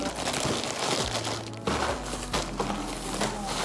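Plastic wrappers of instant noodle packets crinkling and rustling as they are handled and stacked, with many sharp crackles.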